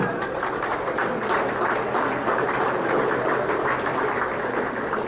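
An audience applauding, many overlapping hand claps. It starts at once and thins a little toward the end.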